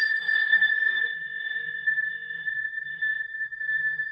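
A metal bell struck once about a quarter of half a second in, then one clear high tone ringing on and slowly fading.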